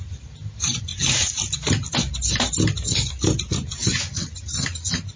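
Fabric scissors cutting through cloth: a quick, irregular run of crisp snips, several a second, over a steady low hum.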